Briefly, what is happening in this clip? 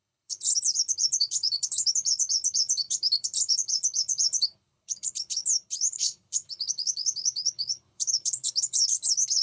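Ruby-cheeked sunbird singing.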